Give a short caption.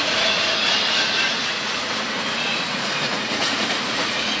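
Double-stack intermodal well cars rolling past on the rails, a steady rush and clatter of steel wheels on track, with faint brief high wheel squeals now and then.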